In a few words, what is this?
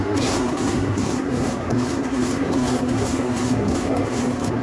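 spatula stirring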